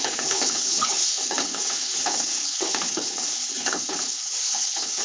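Wooden spatula stirring and scraping a paste with curry leaves frying in oil in a non-stick kadhai, with repeated scrapes over a steady sizzle. The paste is being sautéed over a medium flame.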